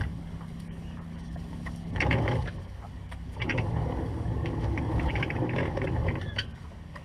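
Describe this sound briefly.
Bow-mounted electric trolling motor humming steadily, with scattered rustles and clicks as tules brush the boat.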